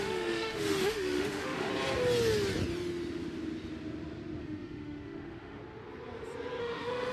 Brands Hatch GP Circuit, West Kingsdown, Longfield, UK - WSB 1998 ... Superbikes ... Qual ...
WSB 1998 ... Superbikes ... Qual (contd) ... one point stereo mic to minidisk ...